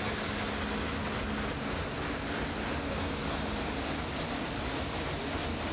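The paddle wheel of a paddle-wheel boat churning and splashing through the water, steady and loud, over a steady low engine hum.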